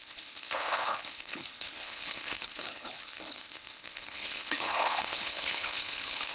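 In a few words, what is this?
frying food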